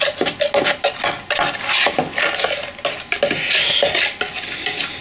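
Metal spatula working freshly poured wet plaster in a wooden mould box: irregular light clicks and scrapes. The plaster is being jiggled so that trapped air can escape.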